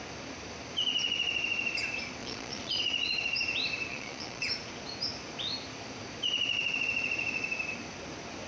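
A bird sings three rapid trills, each about a second and a half long and falling slightly in pitch, with short higher chirps between them. A steady faint background noise lies under them.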